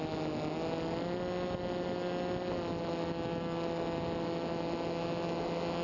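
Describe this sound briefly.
Knurrus FPV flying wing's motor and propeller heard from the onboard camera.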